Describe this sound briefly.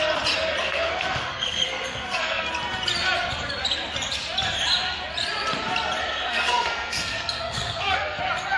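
Game sounds in a gymnasium: a basketball dribbled on the hardwood court, with players and the bench calling out and shouting.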